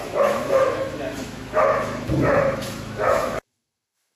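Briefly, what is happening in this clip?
A dog barking and yipping repeatedly in short calls.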